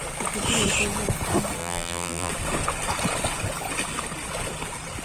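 Water splashing and sloshing as a crowd of mugger crocodiles jostle at the surface, with faint voices in the background.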